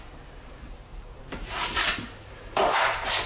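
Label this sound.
drywall knife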